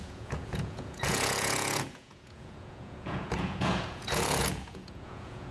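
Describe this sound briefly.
Cordless driver running in short bursts as it tightens the screws holding a camper door lock's mounting plate. There are three bursts.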